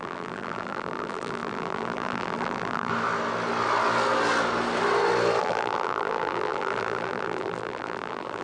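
A motor vehicle passing by on the street, its engine and tyre noise growing louder to a peak about halfway through, then fading away.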